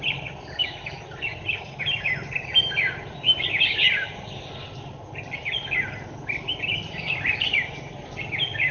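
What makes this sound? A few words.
bulbul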